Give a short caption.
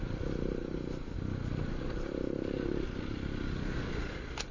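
Hero XPulse 200 4V motorcycle's single-cylinder engine running as the bike is ridden, with a few sharp knocks along the way.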